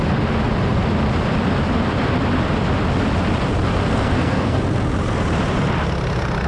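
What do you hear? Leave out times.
Go-kart's small petrol engine running hard on the track, heard from the driver's seat, its pitch rising and falling with the throttle through the corners.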